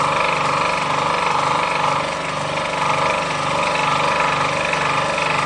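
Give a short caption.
Old scroll saw running with a pinless blade, cutting through MDF: a steady, rapid reciprocating chatter over the motor's hum, with the cutting note shifting as the work is fed and turned.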